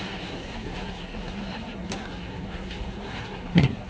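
Boat engine running steadily, a low even hum, with wind and water noise around it; a single knock about three and a half seconds in.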